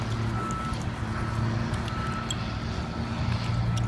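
Two dogs play-wrestling on artificial turf: faint scattered taps and scuffles of paws and mouthing, over a steady low hum in the background.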